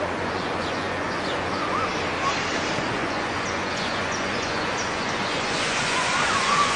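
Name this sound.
steam locomotive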